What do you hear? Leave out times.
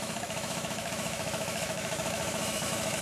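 Drag minibike's single-cylinder engine running steadily.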